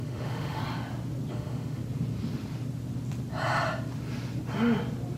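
A woman breathing audibly while holding a deep yoga backbend (wheel pose), three breaths, the loudest about three seconds in, over a steady low hum.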